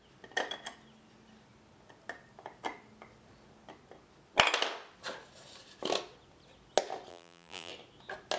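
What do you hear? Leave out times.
Plastic LEGO DUPLO bricks clacking and knocking together in irregular clusters as they are handled and stacked into a tower, with quiet stretches between.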